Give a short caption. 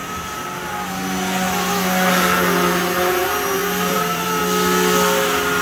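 Blade mCP X BL micro collective-pitch RC helicopter in flight: its brushless motor and spinning rotors give a steady high whine over a hum that wavers slightly in pitch.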